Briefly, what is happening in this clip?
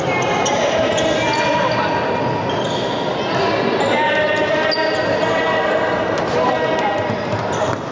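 A handball bouncing repeatedly on a wooden sports-hall floor, amid shouting and calling from players and spectators, all echoing in a large hall.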